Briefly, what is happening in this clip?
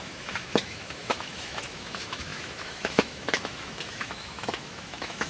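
Rain on a tent heard from inside: irregular sharp taps of single drops hitting the fabric over a soft steady hiss of rain.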